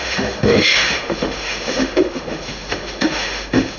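Cardboard packaging being handled: a product box is lifted and slid out of its carton, with rubbing scrapes and dull knocks. The loudest knock comes just under a second in, with a few lighter ones later.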